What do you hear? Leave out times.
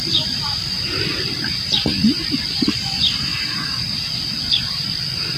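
Open-air ambience: a steady high-pitched insect drone over a low, even rumble, with scattered faint chirps.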